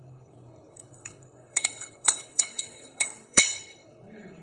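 Metal teaspoon clinking against a ceramic bowl and spice containers while salt and black pepper are measured onto raw chicken bones: a run of about seven sharp, ringing clinks over two seconds, the last one the loudest.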